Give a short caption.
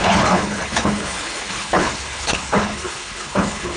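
Chopped brinjal, green chillies and tomato sizzling in oil in a kadai as a metal spatula stirs them, scraping and clicking against the pan at irregular intervals.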